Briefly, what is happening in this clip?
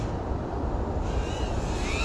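FPV quadcopter's brushless motors whining.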